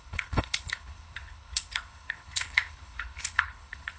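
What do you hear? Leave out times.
Clicky mechanical keys on a Divoom Ditoo pixel-art speaker being pressed, in single clicks and quick irregular runs of several.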